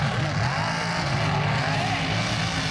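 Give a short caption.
Mega truck engines revving hard again and again in a mud pit, the pitch climbing and falling in repeated surges.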